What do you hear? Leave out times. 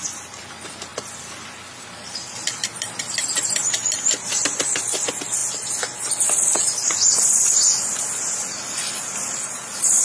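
Outdoor forest ambience: a high-pitched insect chorus that swells and fades, with birds chirping. Scattered knocks and scrapes of hand work with a digging tool and wooden poles sound through it.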